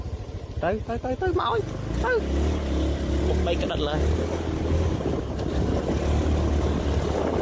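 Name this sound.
motorcycle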